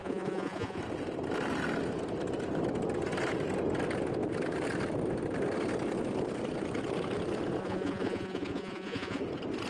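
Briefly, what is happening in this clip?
Formula Offroad buggy's racing engine revving hard, its pitch rising and falling as the throttle is worked.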